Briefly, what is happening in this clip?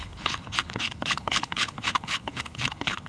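A small knife blade scraping fast, repeated strokes across thick, firm birch bark, raising a pile of bark dust as fire tinder.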